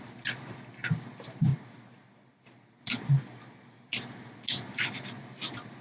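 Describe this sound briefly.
Chewing French fries.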